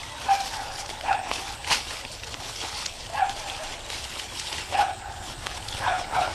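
An animal gives short, repeated calls about once a second, with a few sharp clicks or knocks among them.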